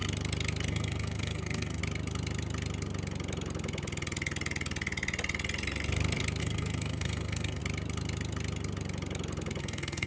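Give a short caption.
Tractor engine running steadily with a low, even throb.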